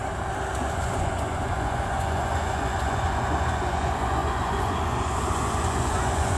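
Sugarcane harvester running as it cuts standing cane: engine and cutting gear make a steady, dense mechanical noise.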